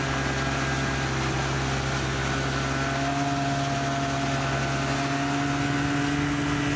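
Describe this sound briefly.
Motorboat engine running with a steady hum at a constant speed, under a constant rushing noise.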